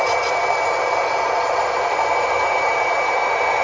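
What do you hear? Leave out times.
Model train of diesel locomotives and flatcars running past.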